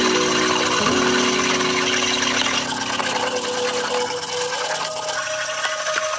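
A wooden block rubbing and rolling a woven silver foxtail chain back and forth along a grooved wooden board, a steady scraping hiss; rolling the chain this way rounds and evens out its weave. Steady sustained tones hum underneath, shifting to a single higher tone about halfway through.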